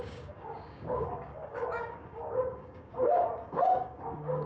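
Dogs barking, with two louder barks a little after three seconds in.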